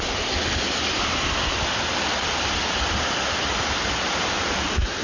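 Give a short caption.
Steady rush of a rocky creek running over rapids.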